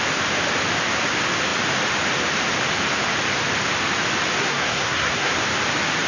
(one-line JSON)
{"title": "W 49th St, New York, NY, USA - Waterfall Tunnel, NYC", "date": "2022-08-23 16:30:00", "description": "Sounds from the Mini Plexiglass Waterfall Tunnel in Midtown.", "latitude": "40.76", "longitude": "-73.98", "altitude": "19", "timezone": "America/New_York"}